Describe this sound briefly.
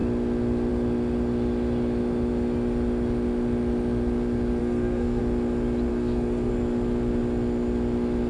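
Steady mechanical hum, a low pitched drone that holds without change.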